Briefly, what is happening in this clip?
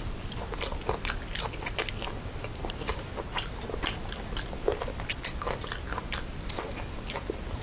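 Close-up chewing and biting of fried chicken leg meat torn from the bone, with many irregular sharp mouth clicks and smacks.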